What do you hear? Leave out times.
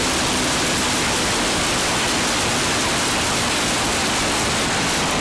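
MZ motorcycle engine pulling away and accelerating through the gears.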